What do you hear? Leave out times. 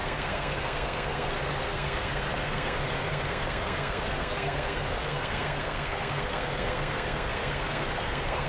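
Steady rain-ambience track, an even hiss of falling rain, with a steady low hum and faint high tones underneath, one of them pulsing on and off in an even rhythm.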